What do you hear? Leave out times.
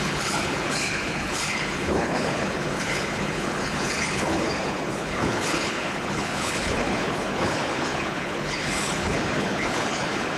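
Continuous steel-plant din: a dense clatter of metal knocks and scraping over steady machine noise, with no pause.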